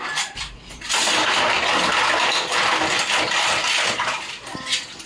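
Dishes washed by hand: water splashes and pours over plastic bowls and plates for a couple of seconds starting about a second in, with light clatter of the bowls and plates knocking together before and after.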